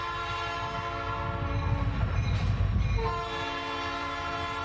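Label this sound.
train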